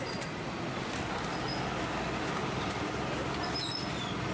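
Masala vadas deep-frying in a large kadai of hot oil, a steady sizzle and crackle, over the hum of street traffic.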